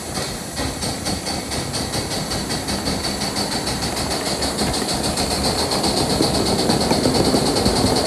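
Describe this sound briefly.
Gauge 1 live-steam model of DR class 03 locomotive.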